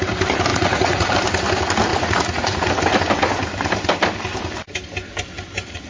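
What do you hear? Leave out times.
Miniature steam traction engine running along a gravel track, its exhaust chuffing in a fast, even beat. It grows louder as it comes close and passes.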